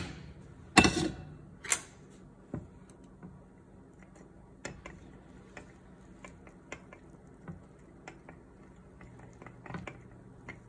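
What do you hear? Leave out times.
Plastic chopsticks stirring flour into milk in a glass mixing bowl, ticking and clicking against the glass.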